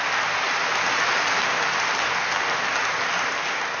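A large audience applauding steadily, a dense patter of many hands clapping that tails off near the end.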